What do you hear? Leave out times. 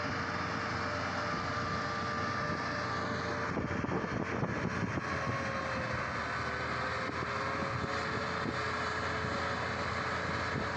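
Tractor engine running steadily under load in deep mud, its pitch drifting slowly up and down.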